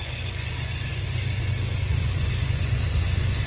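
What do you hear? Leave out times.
Tank cars of a freight oil train rolling slowly past on a curve, steel wheels squealing against the rails in several thin high tones over a steady low rumble.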